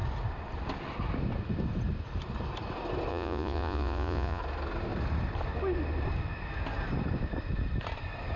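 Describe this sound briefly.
Steady low rumble of wind buffeting the microphone over the tyre noise of a Gios FRX mountain bike rolling on the street, ridden on its back wheel in a wheelie.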